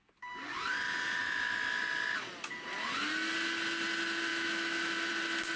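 Bosch BBHL2D18GB 18-volt cordless stick vacuum switched on and run on its two power settings: a click and a rising motor whine that settles to a steady pitch, then after another click about halfway it spins up again and runs steadily on the other setting. A click near the end and the motor begins to wind down.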